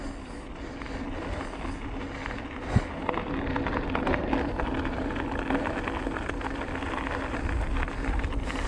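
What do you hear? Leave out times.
Bicycle tyres rolling over a gravel dirt road, with wind on the camera microphone, a few sharp knocks over bumps and a steady low hum underneath.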